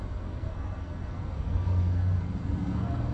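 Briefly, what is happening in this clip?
City street traffic: a steady low rumble.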